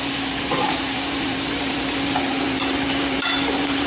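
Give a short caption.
Pork belly sizzling in a pan, with a steady hum underneath. Sharp clinks of utensils come now and then, about seven in all.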